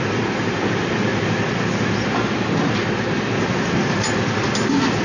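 Food truck kitchen noise: a steady rushing background, then a few sharp clicks and clatters in the last second and a half, the loudest just before the end.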